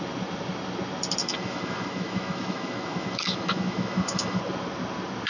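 Computer mouse clicks and keyboard keystrokes: a few scattered clicks, then a quick run of louder keystrokes near the end.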